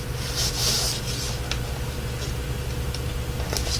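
Soft rustling and sliding of paper as cardstock recipe cards are handled and a paper flap is folded over them, in several short brushes, over a steady low hum.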